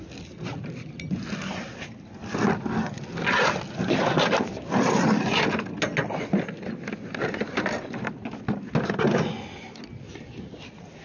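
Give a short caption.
Hand tools being handled in and around a plastic bucket: irregular scraping, rustling and knocks, with a few sharp clicks.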